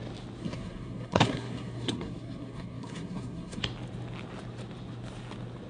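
Handling noise as a homemade leather-and-metal-splint suneate shin guard is fitted over a hakama: one sharp knock about one and a half seconds in, then a few light clicks, over a steady low hum.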